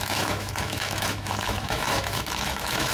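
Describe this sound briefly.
Plastic courier mailer bag being crinkled, pulled and torn open by hand: a dense, irregular run of crackling rustles.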